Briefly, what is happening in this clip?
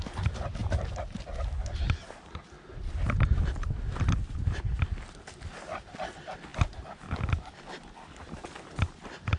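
Footsteps of a person walking over dry grass and dirt, a run of short irregular crunches. Stretches of low rumbling noise sit on the microphone.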